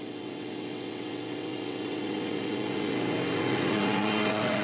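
Commercial walk-behind lawn mower engine running steadily at mowing speed, growing louder as the mower comes up close.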